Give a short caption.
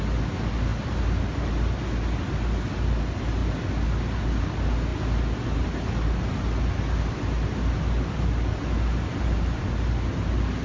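Steady rushing noise of a motorboat under way: engine drone and the churning wake behind the stern, with a strong low rumble throughout.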